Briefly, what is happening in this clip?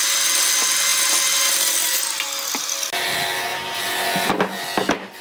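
Wood lathe running with a tool cutting into the spinning wood: a steady rasping scrape over a motor whine.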